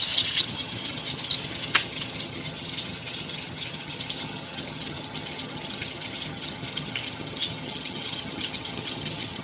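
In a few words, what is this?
frying meat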